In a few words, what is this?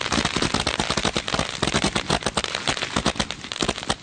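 firework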